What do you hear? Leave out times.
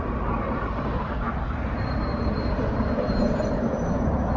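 Road traffic at a wide intersection: motor vehicles, cars and trucks among them, pass one after another.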